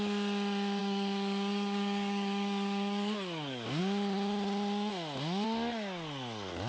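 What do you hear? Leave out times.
Gas chainsaw cutting into an oak limb.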